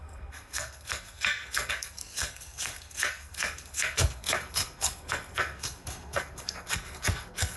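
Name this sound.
knife chopping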